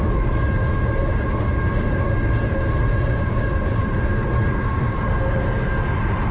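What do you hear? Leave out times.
Steady wind rush on a GoPro Hero 9's microphone while riding a bicycle along a road.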